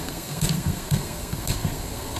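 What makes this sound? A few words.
computer mouse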